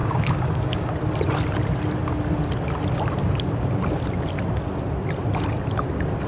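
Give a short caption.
Kayak being paddled on a calm river: scattered small drips and splashes from the paddle over a steady low rumble.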